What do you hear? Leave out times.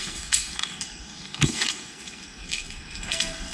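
Scattered airsoft gunfire: single sharp cracks at uneven intervals.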